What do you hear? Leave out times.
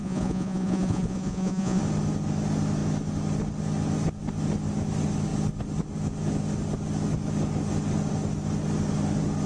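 Motorboat engine towing a water skier. Its pitch wavers and drops away.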